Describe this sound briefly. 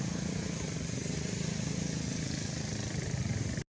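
Steady background noise of motor traffic.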